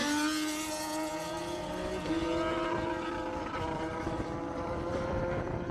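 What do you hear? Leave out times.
Racing motorcycle engine at high revs on the circuit, its pitch climbing slowly as the bike accelerates.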